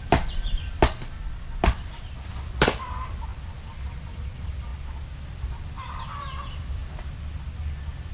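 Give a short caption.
Machete chopping a coconut open.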